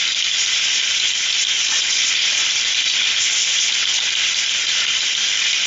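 Steady faint hiss through the Plantronics Savi 8220 headset's noise-cancelling microphone, with office background noise of typing and talking playing in the room: the noise cancelling leaves little more than the hiss.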